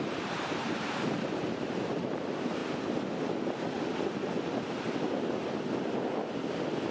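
Wind blowing across the microphone over choppy sea surf, a steady unbroken rush of noise.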